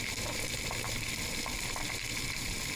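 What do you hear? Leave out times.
Underwater crackle.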